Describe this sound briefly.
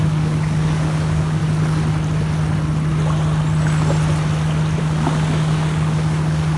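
Small waves lapping and washing on a sandy lake shore, a steady watery hiss. A steady low hum runs underneath throughout.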